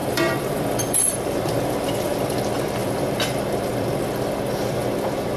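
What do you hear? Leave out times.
Onions frying in lard in a cast iron skillet, a steady sizzle.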